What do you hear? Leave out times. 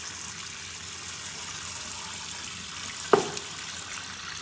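Kitchen faucet sprayer running, a steady spray of water hissing onto live crawfish in a stainless steel sink as they are rinsed clean of mud.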